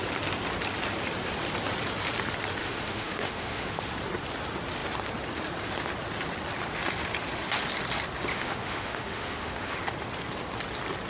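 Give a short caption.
Goats browsing a leafy oak branch at close range: a steady crackly rustle of leaves being pulled and stripped, with scattered sharp clicks.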